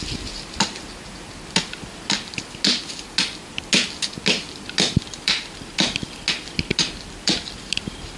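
Small axe chopping the end of a stick braced against a log, shaping it into a lever: a run of sharp wooden knocks, irregular at about two a second.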